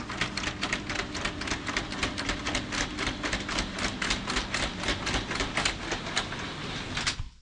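Tesla Cybertruck's powered tonneau (vault) cover closing over the bed: a steady motor hum under a rapid, even clatter of about five clicks a second, cutting off suddenly near the end as the cover finishes closing.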